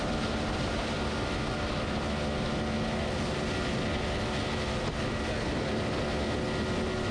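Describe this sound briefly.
Motorboat engine running steadily at speed, with wind buffeting the microphone.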